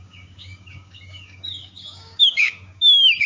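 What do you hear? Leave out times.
Oriental magpie-robin singing.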